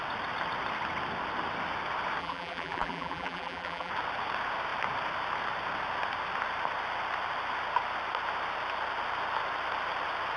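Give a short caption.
Steady rain falling on an eagle nest, with scattered sharp taps at irregular intervals from drops striking close to the microphone.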